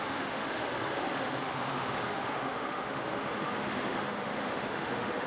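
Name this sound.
tractor engine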